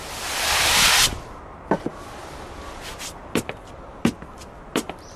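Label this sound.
eraser, footsteps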